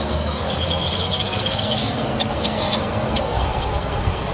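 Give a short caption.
Ducks quacking with goose-like honks, a dense run of short calls.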